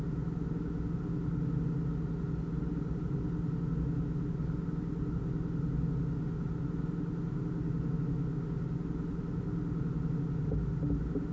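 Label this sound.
boat engine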